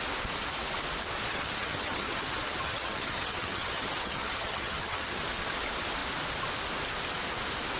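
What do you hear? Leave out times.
Steady rainfall.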